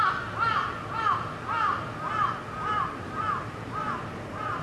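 A bird calling over and over, about two short arched calls a second, loudest at the start and growing fainter.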